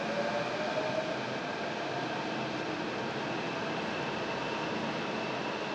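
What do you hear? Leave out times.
Delhi Metro train pulling out of an elevated station.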